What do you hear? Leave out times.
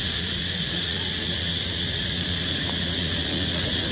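Steady, unbroken high-pitched chorus of insects, with a low steady hum underneath.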